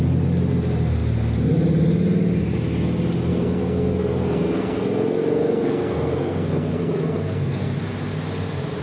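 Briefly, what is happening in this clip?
Cars driving past through a city intersection.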